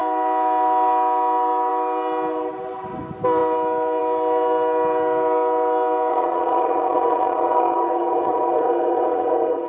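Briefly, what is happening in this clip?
Diesel freight locomotive's multi-chime air horn sounding a chord in long blasts: a long, a long and a short.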